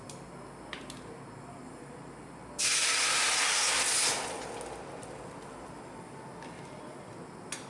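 Brown sauce poured into a hot metal wok hisses and sizzles loudly, starting suddenly about two and a half seconds in, lasting about a second and a half, then dying away.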